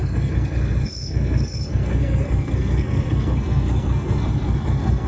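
Diesel engine of a tipper truck running steadily with a deep, loud rumble while the truck sits stuck in mud with its bed raised.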